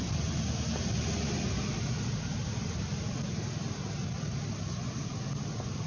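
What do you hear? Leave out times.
Wind buffeting the microphone: a steady, flickering low rumble with a hiss above it.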